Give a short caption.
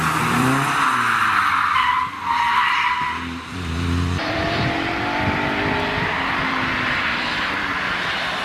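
Cars at speed on a racetrack, one clip after another: engines revving up through the gears, the pitch climbing and dropping at each shift. Tyres squeal and skid as cars slide through corners, with tyre spray hissing on the wet track in parts.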